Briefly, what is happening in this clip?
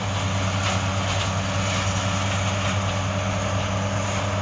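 John Deere S670i combine harvester running steadily under load while harvesting rice, its 9-litre six-cylinder PowerTech PSX diesel humming with the threshing machinery.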